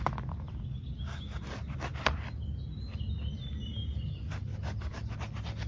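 A full-flat-grind steel knife slicing through a grapefruit on a plastic cutting board: faint cutting and rubbing sounds, with two sharp taps as the blade meets the board. Faint bird chirps in the background over a steady low outdoor rumble.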